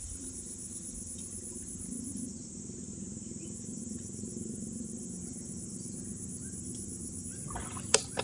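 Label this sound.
insects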